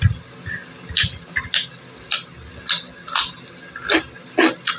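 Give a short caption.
Close-miked eating of dry-fried pork.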